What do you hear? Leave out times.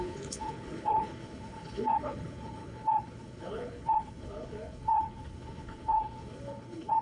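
Pedestrian crossing signal beeping faintly.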